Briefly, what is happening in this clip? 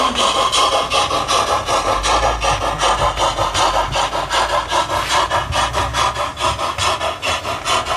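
Model steam train running along the layout track: a steady, fast, rhythmic rasping with a hiss.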